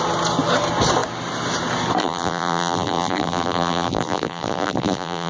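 Scattered clicks and knocks over a faint steady hum as an outboard motor is pushed by hand over to its port steering lock, moving the SeaStar hydraulic steering cylinder.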